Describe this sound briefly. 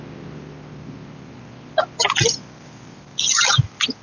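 A faint held low tone fading away.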